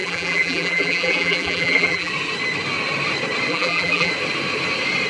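Enamel stovetop whistling kettle whistling at the boil on a gas hob: one continuous, slightly wavering high whistle over a breathy hiss.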